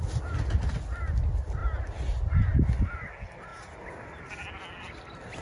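Birds calling in a quick run of short, falling notes that die away about three and a half seconds in, over a low rumble, with a louder low thump about two and a half seconds in.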